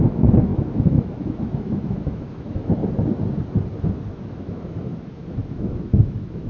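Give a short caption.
Thunder: a low rolling rumble.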